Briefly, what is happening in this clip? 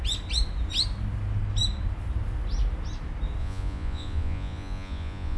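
Small birds chirping: short, high calls in several scattered clusters, over a steady low rumble.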